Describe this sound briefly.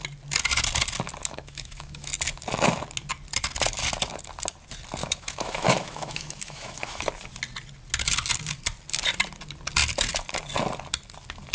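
Dry bar soap being cut into thin plates with a snap-off utility knife blade: a dense run of crisp crackling, crunching cuts as the brittle soap splits and the chips break away.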